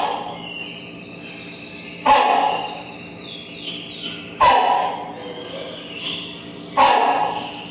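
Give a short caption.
Rhinoceros hornbill barking.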